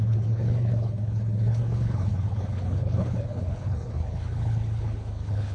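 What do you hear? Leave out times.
Muddy river water rushing and splashing as elephants wade through it, under a steady low rumble like wind on the microphone.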